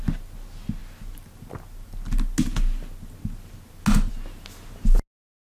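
Scattered clicks and keystrokes on a computer keyboard and mouse, two of them louder about two and a half and four seconds in. The sound then cuts off abruptly to dead silence.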